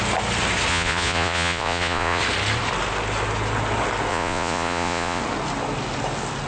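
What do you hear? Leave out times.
A car engine idling steadily.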